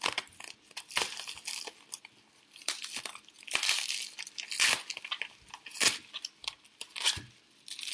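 Plastic bubble wrap crinkling and tearing in irregular bursts of crackles as it is cut with a box cutter and pulled open by hand.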